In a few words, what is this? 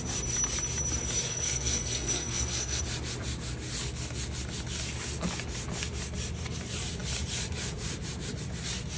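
paper rubbing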